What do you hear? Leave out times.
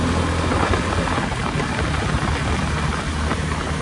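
Motorcycle engine running steadily at cruising speed, under rushing wind noise on the microphone.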